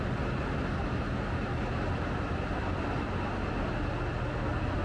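Caterpillar 3516B V16 twin-turbo marine diesel engines running, a loud, steady drone filling the engine room.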